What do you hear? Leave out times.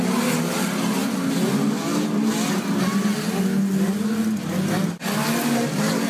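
A pack of Unlimited banger racing cars' engines running and revving as they race past, several engine notes overlapping and rising and falling.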